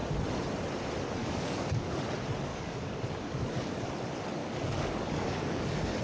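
Whitewater rapids rushing steadily around an inflatable raft, with wind buffeting the microphone in low rumbling gusts.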